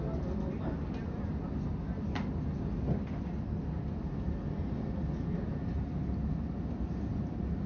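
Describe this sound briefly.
CTA 2600-series rapid transit car running along the track, heard from inside the car: a steady low rumble of wheels and traction motors that does not let up, with faint scattered clicks and rattles.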